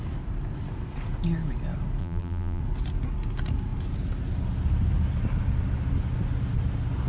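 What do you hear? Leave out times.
Pickup truck's engine and tyre rumble heard from inside the cab while it rolls slowly along the road, the side window open.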